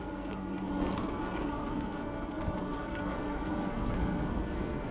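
Steady rushing noise of an electric bike being ridden along a street, with a faint steady hum running through it.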